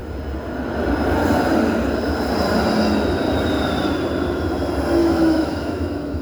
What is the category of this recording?
Sound effects > Vehicles